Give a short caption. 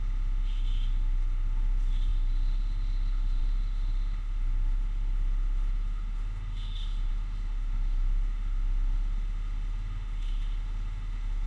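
Motorcycle engine idling steadily in traffic, with other motorbikes running close by and a few brief high tones.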